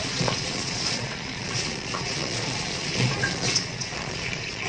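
Tap water running into a stainless steel sink and splashing over a gloved hand as it rinses and squeezes an ink-soaked sponge, with small irregular splashes over a steady rush of water.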